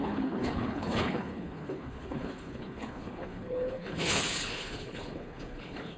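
Inside a Dennis Dart single-decker bus: the engine drone dies away over the first second or two as the bus slows to a standstill, with small rattles from the cabin. About four seconds in comes a short hiss of compressed air.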